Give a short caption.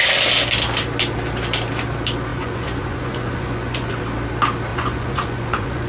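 Semi-sweet chocolate chips poured from a bag into a measuring cup.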